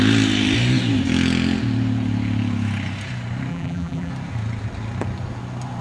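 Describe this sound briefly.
Polaris Outlaw ATV's KTM 525 single-cylinder four-stroke engine under hard throttle, its pitch climbing and dropping again and again as it accelerates, shifts and backs off.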